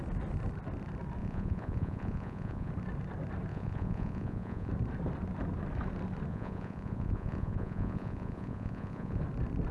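Steady wind rumble on the microphone, with a few louder gusts or bumps near the end.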